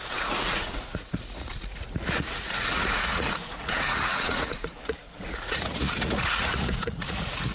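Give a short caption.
Skis carving and scraping through soft snow in repeated swooshing surges as the skier turns, over a steady low rumble of wind on the helmet-mounted GoPro microphone.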